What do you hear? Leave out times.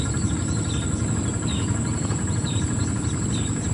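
Steady insect chorus in a flooded rice field: a constant high trill.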